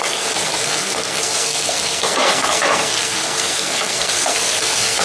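Capsicum and paneer sizzling in hot oil in a non-stick pan as a wooden spatula stirs them, with two louder scrapes of the spatula near the middle.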